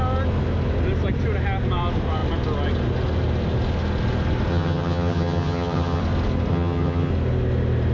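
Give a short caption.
Honda Talon side-by-side's parallel-twin engine running steadily under way, a strong low drone.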